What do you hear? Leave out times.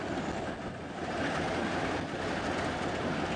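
TEM2 diesel shunting locomotive with its engine running as it moves slowly along the track, its wheels rumbling on the rails.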